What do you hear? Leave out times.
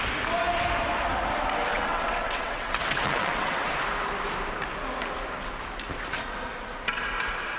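Ice hockey play heard from a skater's helmet camera.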